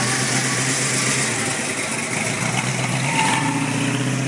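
Supercharged V8 of a Dodge Demon running low and steady, its pitch stepping up a little past halfway through as the car moves off.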